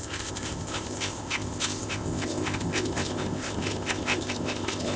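Quick series of light metallic clicks, several a second, as the lower ball joint nut is backed off the stud. A steady low hum runs underneath.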